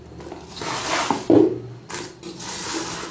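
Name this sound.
baking soda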